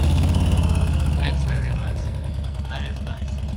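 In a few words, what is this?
motorcycle engine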